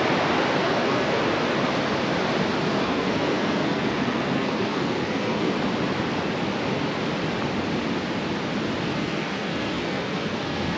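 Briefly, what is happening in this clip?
Whitewater river rushing steadily over rapids and falls, a loud, even rush of water.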